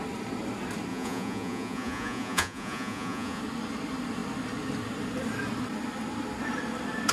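DeWalt cordless staple gun firing twice, about five seconds apart, to fasten plastic sheeting to a wood board: two sharp snaps over a steady low hum.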